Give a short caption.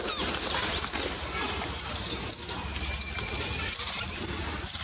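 Many short, high-pitched animal chirps and squeaks, coming in quick scattered clusters over steady outdoor background noise.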